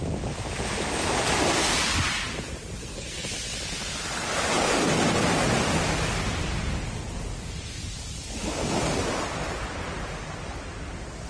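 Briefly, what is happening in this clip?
Small sea waves breaking and washing up a fine pebble beach, the water hissing over the shingle.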